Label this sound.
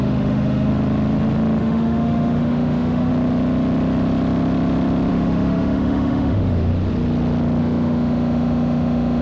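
motorcycle engine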